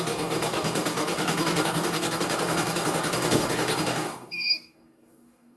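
CNY E900 embroidery machine stitching, a steady run of rapid needle strokes that stops abruptly about four seconds in, followed by a short beep. The stop and beep are the machine's signal that the thread has broken.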